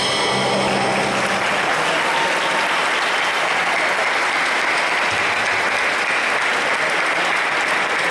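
Audience applauding steadily, a large crowd clapping.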